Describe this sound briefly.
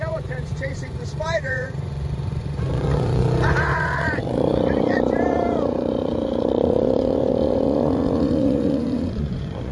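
ATV engines running in a field.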